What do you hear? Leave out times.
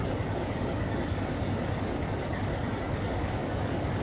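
Diesel locomotive engine running steadily with a low hum as the locomotive moves slowly forward.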